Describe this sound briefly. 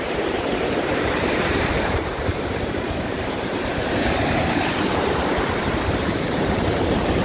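Ocean surf washing onto the beach.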